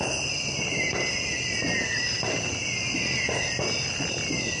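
Night-time insect chorus: crickets trilling steadily in several high-pitched bands, with a few faint scattered knocks and pops.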